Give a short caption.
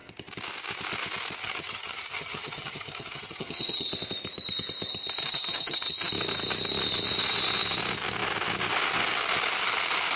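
A 300-shot fireworks cake firing: rapid volleys of shots and bursts in several runs separated by short lulls.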